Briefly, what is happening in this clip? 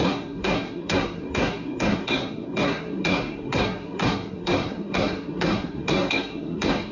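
Hand hammer striking red-hot stainless steel on an anvil.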